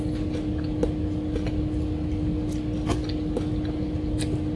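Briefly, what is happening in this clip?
Scattered faint clicks and taps of a knife and fork on a plate.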